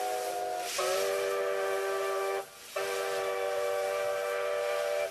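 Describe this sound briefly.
Steam locomotive chime whistles over the hiss of steam venting from open cylinder cocks.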